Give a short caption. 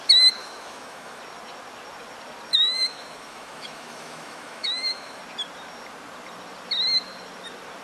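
Adult killdeer calling repeatedly.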